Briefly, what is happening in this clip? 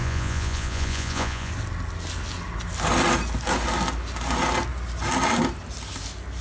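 Wire whisk stirring and scraping a thick semolina, sugar and ghee mixture in a glass bowl, in a few quick bursts of strokes, with light clicks of the whisk against the glass, over a low steady hum.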